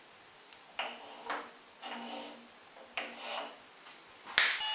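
A few soft scrapes and rubs, then a sharp click and, near the end, a circular saw that is suddenly heard already running at speed, with a steady whine.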